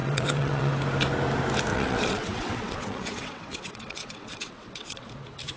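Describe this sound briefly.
Small flex-head ratchet clicking in short, irregular runs as a fastener is screwed into the steel head of a breaker bar, with light metal clinks.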